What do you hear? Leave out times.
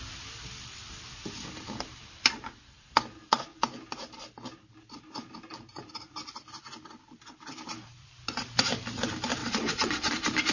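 Metal ladle scraping and stirring in a steel wok of frying chicken and potatoes, loosening the browned chicken skin stuck to the pan after a splash of water.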